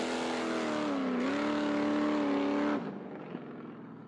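Four-wheel-drive vehicle driving on a dirt road, its engine running under load over a steady rushing road noise; the engine pitch dips about a second in, then rises a little and holds steady. The sound cuts off abruptly a little after two and a half seconds in, leaving a much quieter background.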